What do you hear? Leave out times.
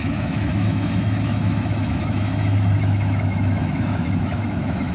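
Diesel switcher locomotive passing with its engine running.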